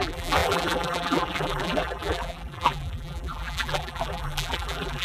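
Water sloshing and splashing with rustling of reeds as someone wades through shallow marsh water, busiest about half a second to two seconds in, then thinning to scattered light splashes and clicks.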